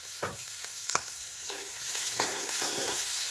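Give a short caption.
Onion, potato, broccoli and peas sizzling in oil in a nonstick frying pan while a spatula stirs and scrapes through them.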